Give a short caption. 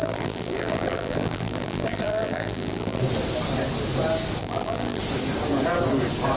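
HO-scale slot cars running on a multi-lane track, their small electric motors giving a steady high hiss, with people talking in the background.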